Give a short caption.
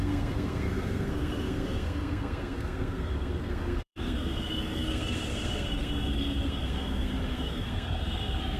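Road traffic on a busy city street.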